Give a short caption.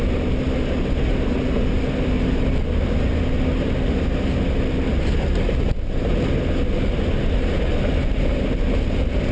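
Land Rover 4x4 driving along a rough dirt track, heard from inside the cabin.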